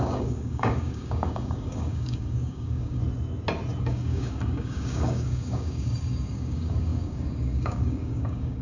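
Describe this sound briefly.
Wooden spatula stirring and scraping chicken pieces around a metal frying pan, with scattered knocks against the pan, over a steady low hum.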